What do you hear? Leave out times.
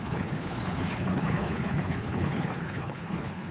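Ford F-250 diesel pickup truck's engine running as the truck drives away down the driveway.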